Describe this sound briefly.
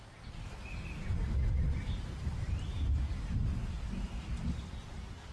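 Rain falling steadily.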